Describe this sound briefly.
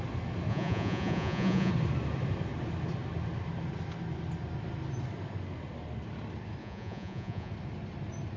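Cummins ISL9 six-cylinder diesel engine of a transit bus, heard from the rear of the bus as it drives.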